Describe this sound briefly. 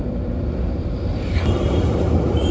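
Road traffic noise: a steady low rumble of passing vehicles.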